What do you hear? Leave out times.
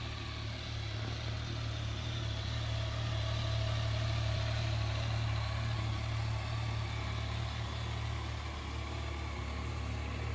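Yamaha Tracer 900 GT's 847 cc inline three-cylinder engine idling steadily, growing gradually louder.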